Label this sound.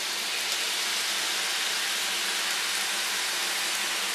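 frying oil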